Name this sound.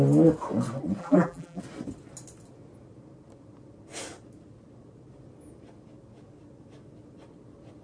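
dog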